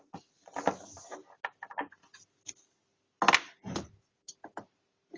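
Small plastic Littlest Pet Shop figurines being handled and set down on a hard surface: a run of light clicks and knocks with some rustling near the start, and two louder knocks about three and a half and four seconds in.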